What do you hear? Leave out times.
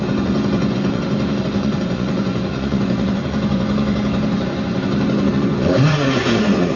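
Chainsaw cutting down a star pine, heard from inside the house: a steady engine drone.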